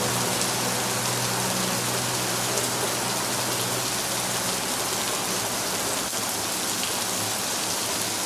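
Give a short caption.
Steady, heavy rain falling on a surface, an even hiss of countless drops.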